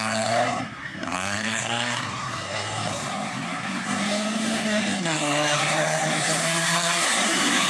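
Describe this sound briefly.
Rally-prepared Toyota Corolla hatchback's engine revving hard and dropping back again and again as it is driven through tight turns, the pitch climbing through each gear and falling on the lift.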